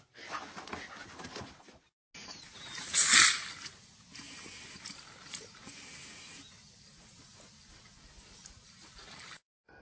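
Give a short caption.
A puppy whimpering.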